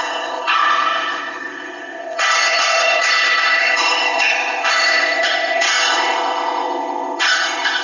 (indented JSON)
{
  "title": "Pl. Max Lejeune, Abbeville, France - Carillon de la mairie d'Abbeville",
  "date": "2020-07-01 14:00:00",
  "description": "Abbeville (Somme)\nCarillon de l'Hôtel de ville\nRitournelles automatisées",
  "latitude": "50.11",
  "longitude": "1.83",
  "altitude": "9",
  "timezone": "Europe/Paris"
}